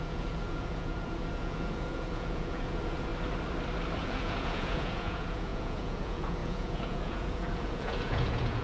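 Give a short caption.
Steady machinery rumble with a constant hum, and four or five brief swells of hissing noise.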